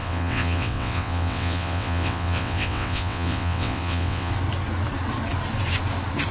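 Steady low background hum with scattered faint clicks.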